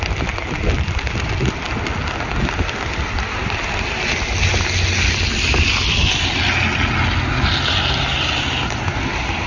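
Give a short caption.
Heavy rainforest rain falling steadily.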